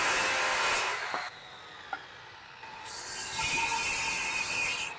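Milwaukee circular saw cutting through a poplar board twice. The first cut ends about one and a half seconds in and the blade winds down. The second cut starts about three seconds in and stops just before the end.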